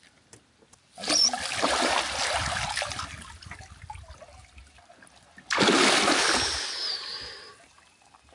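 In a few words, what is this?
water splash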